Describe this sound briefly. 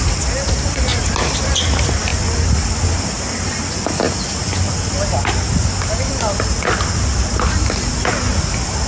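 Pickleball rally: paddles striking a hard plastic pickleball with sharp pops, at irregular intervals, along with the ball bouncing on the court.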